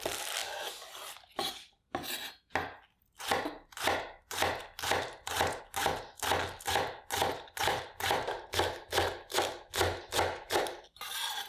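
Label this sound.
knife chopping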